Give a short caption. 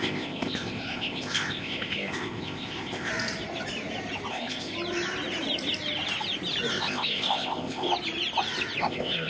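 Aseel chickens in a yard, with scattered clucks and chirping.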